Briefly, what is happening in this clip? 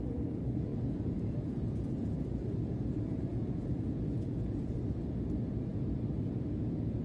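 Steady low cabin drone of a jet airliner in flight, engines and rushing airflow heard from inside the cabin during the descent toward landing.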